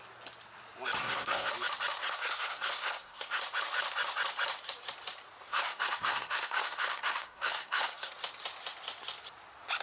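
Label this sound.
airsoft gun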